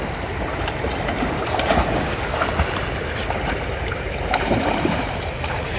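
Shallow river water rushing over gravel, with a husky splashing as it wades through the current a few times.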